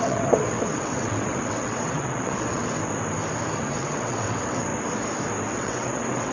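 Crickets chirring steadily in the background as one continuous high-pitched drone over a low hiss.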